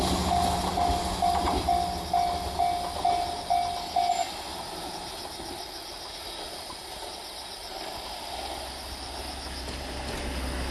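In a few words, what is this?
level crossing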